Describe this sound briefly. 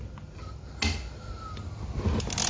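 Hand screwdriver driving screws into a vend motor's sheet-metal bracket.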